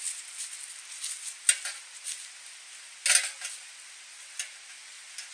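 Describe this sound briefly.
Footsteps crunching irregularly through dry leaf litter and twigs on a woodland floor, with the gear and metal pot on a backpack knocking lightly. The steps thin out and fade as the walker moves away, leaving a faint steady hiss.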